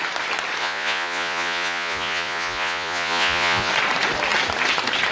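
A large indoor audience applauding, many hands clapping at once and growing a little louder about halfway through.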